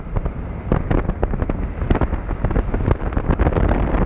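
Roller coaster ride heard from a camera mounted on the front of the train: wind rushing over the microphone, with rapid irregular knocks and rattles from the train running on the steel track. It is briefly quieter at the very start, then loud again.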